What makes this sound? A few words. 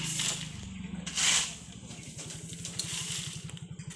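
shovel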